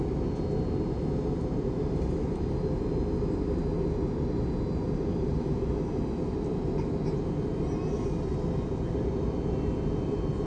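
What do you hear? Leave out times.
Airbus A321neo cabin noise in flight.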